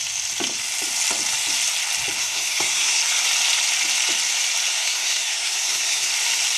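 Chopped tomatoes sizzling in hot oil with browned onions and garlic, the tempering (baghar) for a dal. A wooden spatula stirs them, scraping and knocking against the pan at irregular intervals.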